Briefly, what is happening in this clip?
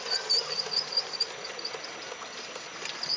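7mm-scale model train, a Heljan Class 40 diesel hauling wagons, rolling past on an outdoor track: a steady hiss of wheels on the rails with a run of short high-pitched ticks and chirps.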